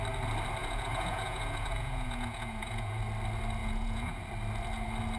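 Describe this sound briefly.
Ferrari 458 Challenge's V8 engine heard from inside the cockpit, climbing in pitch through the gears with short breaks at each upshift. It holds high revs.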